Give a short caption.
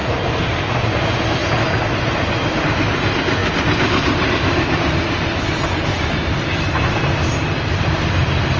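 Double-stack intermodal freight cars rolling past on the rails.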